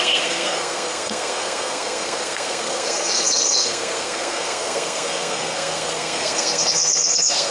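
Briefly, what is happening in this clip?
Songbirds calling in short high chirps and trills over a steady outdoor hiss.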